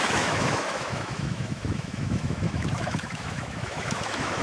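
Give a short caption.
Seawater washing and sloshing around a landing net in the shallows.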